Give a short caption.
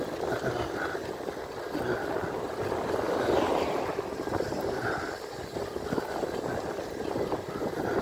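Wind rushing and buffeting over the microphone of an e-bike's handlebar camera while riding, mixed with tyre noise on the road, swelling and easing in gusts.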